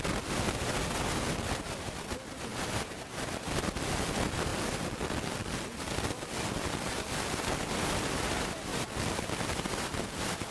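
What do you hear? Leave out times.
Wind buffeting the microphone: a loud, steady rushing noise that dips briefly now and then.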